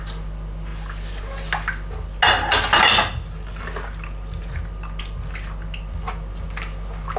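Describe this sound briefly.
A hand stirring a runny egg, oil and milk mixture in a glazed clay bowl: soft, scattered sloshes and light knocks.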